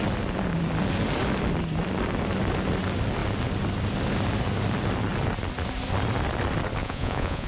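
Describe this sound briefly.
Walkera Tali H500 hexacopter's electric motors and propellers buzzing in flight, heard from the camera mounted on it, under heavy wind rush on the microphone. The motor hum wavers up and down in pitch as the drone manoeuvres.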